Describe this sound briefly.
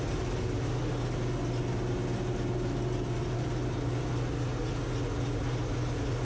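Bizon combine harvester running with its header reel and auger turning, heard from inside the cab as a steady mechanical din.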